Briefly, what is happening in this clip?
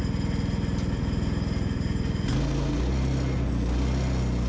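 Woodland Mills portable bandsaw mill running steadily with its gas engine and band blade.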